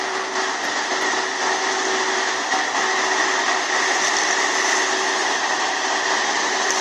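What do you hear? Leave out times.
Galotrax 300 tracked forestry mulcher running under load.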